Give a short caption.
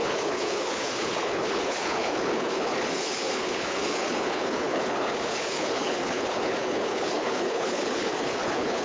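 New York City Subway 7 train pulling out of the station and running into the tunnel: a steady, loud rumble of the cars with wheels clattering over the rail joints.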